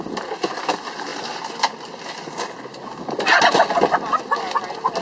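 Laying hens clucking and squawking while being lifted by hand into plastic poultry crates, with a burst of rapid calls about three seconds in. Scattered knocks of plastic crates run under them.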